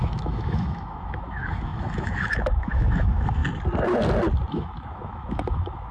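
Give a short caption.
Water sloshing and gurgling.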